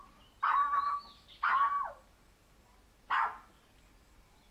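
A dog barking three times, a second or more apart, with a faint high bird whistle behind the first bark.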